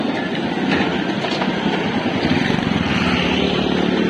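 Busy street traffic, with a motorbike engine passing close. It is loudest a little past halfway through.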